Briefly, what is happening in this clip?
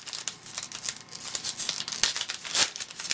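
Crinkling and tearing of a trading-card pack wrapper being torn open by hand.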